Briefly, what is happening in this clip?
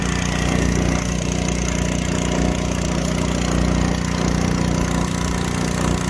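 A boat's outboard motor runs steadily and loudly.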